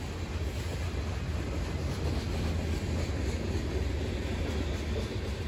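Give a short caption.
Heavy mixed freight train's boxcars and tank cars rolling past: a steady low rumble of steel wheels on rail with a clickety-clack over the joints.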